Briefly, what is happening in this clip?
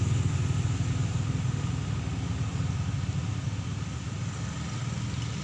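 Road traffic on a wet road: car and motorcycle engines passing with tyre hiss.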